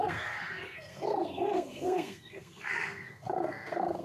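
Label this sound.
crow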